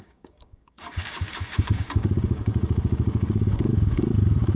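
Hero Xpulse 200 4V single-cylinder motorcycle engine being started. After a few faint clicks it cranks from about a second in, catches about two seconds in, and runs on at an even, quick beat.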